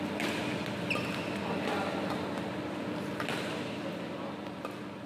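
Two sharp cracks of a badminton racket striking a shuttlecock, about three seconds apart, with a short squeak on the court between them and a steady hum of the hall behind.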